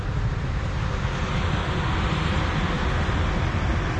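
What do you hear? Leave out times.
A train passing on the rail line.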